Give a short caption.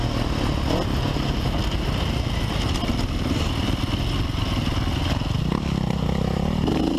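Dirt bike engine being ridden hard off-road, its pitch climbing and dropping again and again as the rider works the throttle through the gears.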